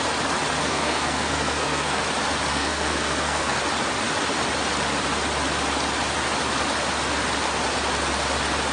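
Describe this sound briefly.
Water rushing steadily down a rocky stream cascade.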